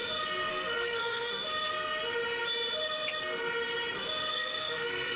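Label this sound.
siren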